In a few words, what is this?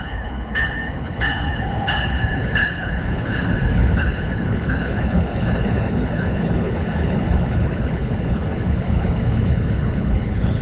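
commuter train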